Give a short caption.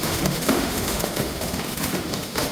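Caged quail fluttering and scuffling in alarm, startled by the light.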